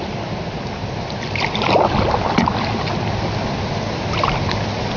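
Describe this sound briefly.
Open canoe being paddled on a fast-flowing river: paddle strokes and water washing along the hull, with occasional sharp knocks.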